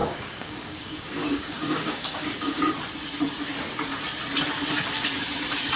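Bathroom sink tap running: a steady rush of water into the basin.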